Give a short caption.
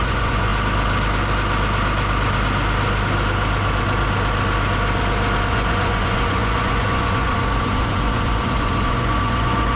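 Long-tail boat engine running steadily under way, a loud, even drone with a thin steady whine above it.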